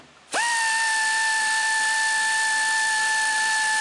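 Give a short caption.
Air tool spinning a socket, running the thermostat-housing bolts down snug on a water pump: a loud steady whine.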